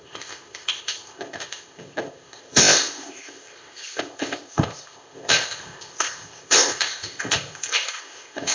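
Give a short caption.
Rechargeable AA batteries being pushed into the plastic battery tray of a Victure HC300 trail camera, and the camera's plastic case being handled and closed: irregular clicks and clacks with a few sharper snaps.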